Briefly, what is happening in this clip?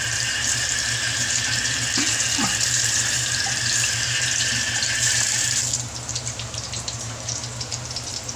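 Tiny shrimp (alamang) patties frying in hot oil in a wok, sizzling with a steady crackle.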